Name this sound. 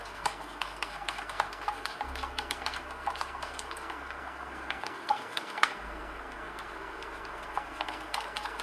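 paint stirring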